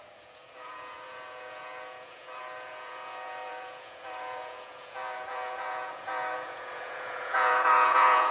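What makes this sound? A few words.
model train horn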